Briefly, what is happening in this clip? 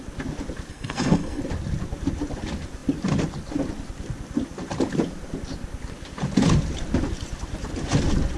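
Small waves lapping and slapping irregularly against the hull of a small boat at anchor.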